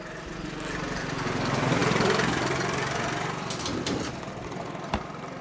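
Small motor scooter engine running as it approaches along the lane, growing louder to a peak about halfway through and then easing off. A couple of sharp knocks sound near the end.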